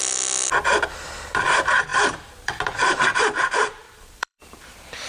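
TIG welding arc buzzing on a cast aluminum oil pan as a crack is filled. It runs steadily at first, then pulses on and off in short runs, and turns to a fainter hiss in the last second.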